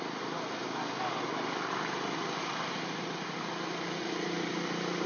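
Steady background engine noise, with a low hum that comes in about three and a half seconds in and grows slightly louder toward the end.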